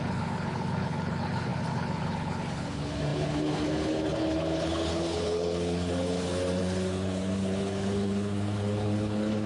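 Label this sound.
car engine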